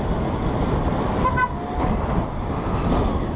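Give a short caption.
Sport motorcycle engine running at speed under heavy wind rush, as heard from an onboard riding mic.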